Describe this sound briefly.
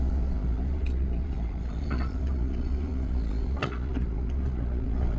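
Excavator engine running steadily, with a few metallic clanks and knocks from the machine at work.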